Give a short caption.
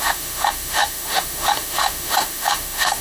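Optical block of an Olympus E.Zuiko 100mm f/2.8 lens being unscrewed by hand.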